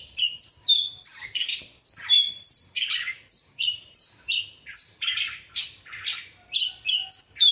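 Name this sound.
shrike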